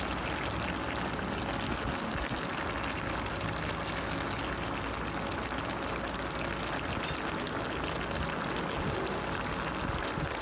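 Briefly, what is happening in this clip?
Chicken adobo sauce boiling steadily in an uncovered stainless-steel pot, reducing down to a thick, honey-like glaze. A few sharp clicks sound now and then.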